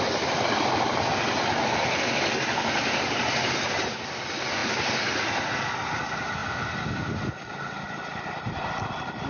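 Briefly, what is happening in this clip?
The passenger coaches of the KA 99 Sancaka express train running past close by at speed, a steady loud noise of wheels on rails.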